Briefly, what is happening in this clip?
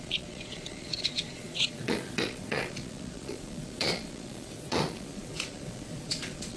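Mallet striking a woodcarving chisel into a block of wood: light clicks and snaps of the blade cutting.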